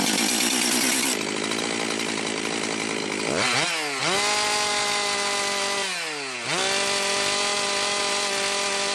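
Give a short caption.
Freshly rebuilt two-stroke chainsaw on a break-in heat cycle, pull-started: a few rope pulls.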